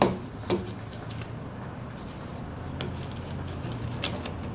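A thin pointed metal tool scraping and clicking through freshly drilled stitching holes in leather, clearing out the holes; about half a dozen short, faint scratches and clicks at irregular intervals, the sharpest in the first second.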